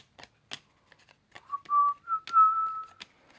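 A person whistling a few short notes over about a second and a half near the middle, the pitch stepping slightly upward. Around it, the light flicks and snaps of baseball cards being thumbed through by hand.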